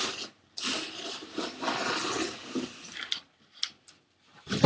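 Packaging rustling and scraping as a canvas painting is slid out of a large, thin parcel, in several long crackly bursts. A few light clicks follow, then a short, louder knock-like sound near the end.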